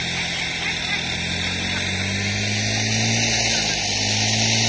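A lure coursing machine's motor runs steadily, pulling the lure line, with a steady hiss over it. Its pitch rises a little about two seconds in and again near the end.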